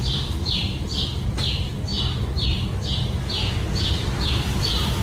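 A faint, high chirp repeated steadily about twice a second, from a small animal in the background, over a low hum.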